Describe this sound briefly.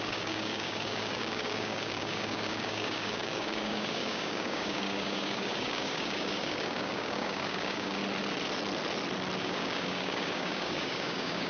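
Multiplex Gemini RC plane's twin electric motors and propellers running, with heavy wind rush over the on-board phone microphone. The motor tone steps and drifts up and down in pitch as the plane tumbles out of control, unbalanced by the phone strapped to it.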